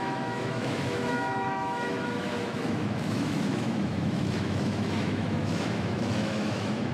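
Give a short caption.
Demolition derby compact cars' engines running and revving in an arena.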